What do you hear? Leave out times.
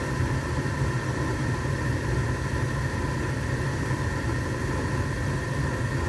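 Gas furnace running with a steady mechanical hum while its hot surface igniter glows.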